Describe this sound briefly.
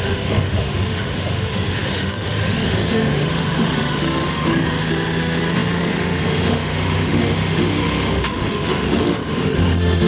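Auto-rickshaw's small engine running as the rickshaw pulls away and drives along, heard from inside the open cabin.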